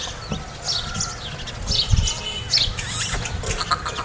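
Birds chirping in short, high, falling calls, about one every second. A brief loud hiss comes about three seconds in, and a low thud a little before it.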